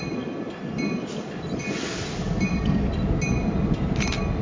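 Norfolk Southern freight train approaching: the diesel locomotive's low rumble grows louder from about two seconds in, while a bell dings steadily about twice a second.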